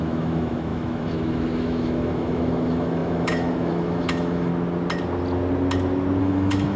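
SM48 diesel shunting locomotive's engine working under throttle, its note rising gradually over the second half as it puts out black smoke. Sharp metallic clinks about every 0.8 s start a few seconds in.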